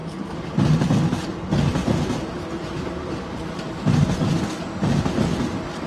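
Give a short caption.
A train passing at moderate speed.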